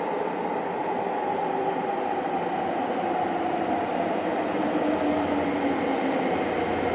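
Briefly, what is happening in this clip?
Subway train running on the rails, growing steadily louder. Its motor whine slides down in pitch as it slows.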